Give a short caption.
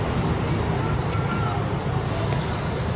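Low, steady hum and rumble of a Class 317 electric multiple unit standing at the platform.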